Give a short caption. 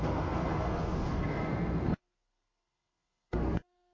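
Honda Accord 2.4-litre four-cylinder engine running steadily at idle just after start-up, without the whine it is being checked for.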